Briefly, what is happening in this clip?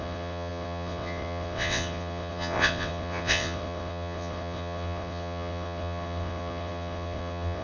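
A metal fork clinking and scraping against a plate.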